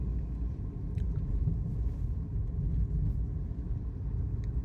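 Steady low rumble of a 2015 Toyota Yaris 1.5 on the move, heard from inside the cabin: tyre and engine noise. A couple of faint ticks sound about a second in and near the end.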